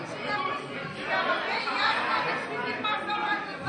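Many people talking at once in a large hall: crowd chatter with no single voice standing out.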